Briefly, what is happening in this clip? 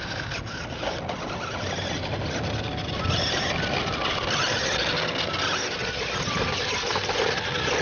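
Rampage Road Rustler 4x4 remote-control toy ATV driving, its small electric motor and plastic gears whining loudly and steadily.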